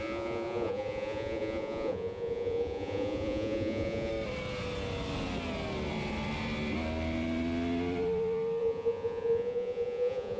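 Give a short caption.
A 2015 Yamaha R1's crossplane inline-four engine racing at full throttle.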